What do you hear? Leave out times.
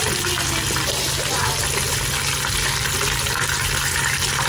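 Rolled cheesy chicken tacos frying in hot oil in a skillet, a steady sizzle.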